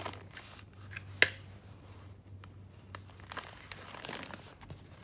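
Plastic packaging of a saw chain crinkling and rustling as it is handled, with a single sharp click about a second in.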